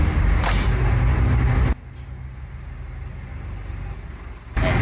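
Low, steady rumble of a motor vehicle engine. It drops away suddenly about two seconds in and returns loud near the end.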